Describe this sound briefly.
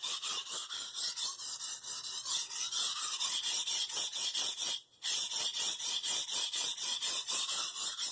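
KitchenAid santoku blade stroked rapidly back and forth on a wet Shapton Pro 320-grit whetstone, a steady hissing scrape of steel on stone as the coarse stone grinds the edge to raise a burr.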